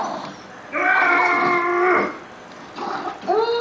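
A small dog tugging on a plush toy gives one long, even-pitched whine lasting over a second, in the middle of a game of tug.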